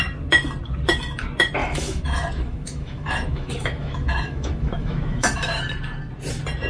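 Metal spoons clinking and scraping against ceramic plates and bowls as people eat: an irregular run of short clinks with a brief ring, over a low steady hum.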